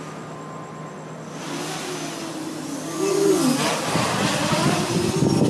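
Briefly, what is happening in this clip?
Quadcopter's brushless motors and propellers whining in flight, the pitch rising and falling as the throttle changes during acrobatic moves.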